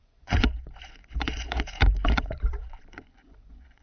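Underwater knocking, clicking and rushing water heard through a submerged camera's housing as the water around it is churned up. It comes in loud bursts for about three seconds, then dies away.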